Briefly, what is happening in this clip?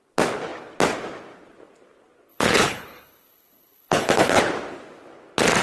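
Diamond 'Break Even' 36-shot, 25 mm firework battery firing.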